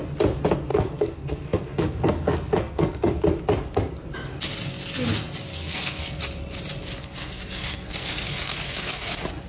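Wooden spatula stirring thick moi moi bean batter in a plastic bowl: a rhythmic wet slapping of about four strokes a second that stops about three and a half seconds in. After that there is only a quieter rustling as a plastic bag is handled over a cup.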